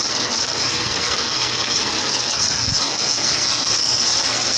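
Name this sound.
clay mixer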